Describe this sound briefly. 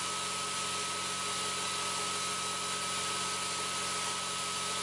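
Quincy piston air compressor running steadily, with a steady high whine over the motor and pump noise, as it builds its tank pressure back up past 150 psi toward its 175 psi cut-out after air was drained.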